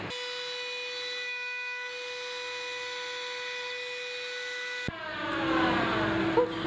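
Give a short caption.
Woodworking shop machines running: a steady high mechanical whine.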